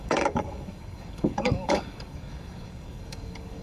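Knocks and clattering from a landing net and a landed bass on a boat deck as the fish is unhooked: a dull thump, a sharp clatter just after, then a short flurry of knocks and rattles about one and a half to two seconds in.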